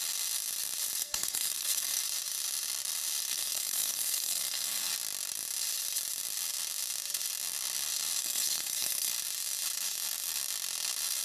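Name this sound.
MIG welder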